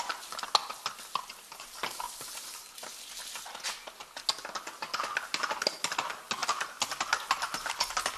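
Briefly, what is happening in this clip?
A ridden horse's hooves clip-clopping on paving stones at a walk, a steady run of hoofbeats that grows louder and softer as the horse passes back and forth.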